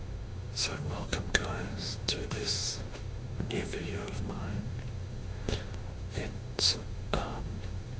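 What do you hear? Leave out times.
A man whispering close to the microphone in short, breathy phrases, over a low steady hum.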